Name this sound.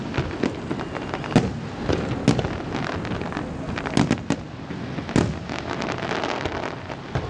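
fireworks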